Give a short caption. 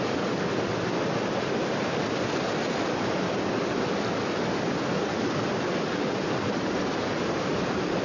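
A low, shallow river running fast over rocks.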